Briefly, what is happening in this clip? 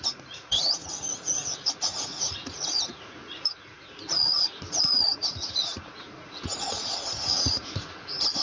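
Rats squeaking: rapid, high-pitched squeaks and chirps in busy spells.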